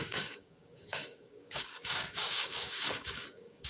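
Paper being handled: rustling and rubbing of a worksheet, with a few sharp clicks and taps near the start and end.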